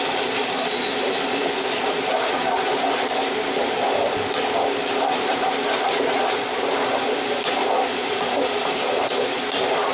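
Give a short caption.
Wooden spatula stirring curd into fried masala in a nonstick kadai, scraping and now and then knocking against the pan over a steady low sizzle.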